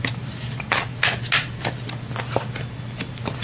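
Tarot cards being shuffled and handled: scattered light clicks and snaps of card stock, a few louder ones between a half and one and a half seconds in, over a faint steady low hum.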